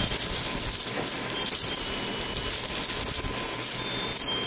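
Handling noises: a thump at the start, then scattered light knocks, clicks and rustling of small objects being moved about.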